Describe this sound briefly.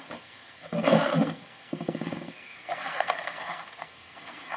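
A man's short strained grunts and groans of effort, several in a row, one with a rattly buzz.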